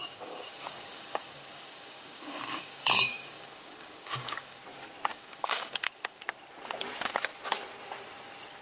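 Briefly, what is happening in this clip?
Scattered light metallic clinks and taps as a Trabant 601 cylinder barrel is handled on a workbench and a piston ring is fitted into its bore.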